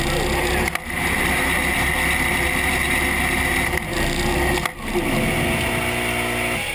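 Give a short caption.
Steady whir of a competition robot's electric motors, picked up close by the camera mounted on the robot.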